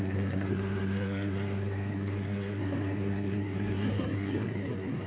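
2019 Honda Gold Wing Tour DCT's flat-six engine running steadily while riding, a constant low hum mixed with wind and road noise, dipping slightly in level near the end.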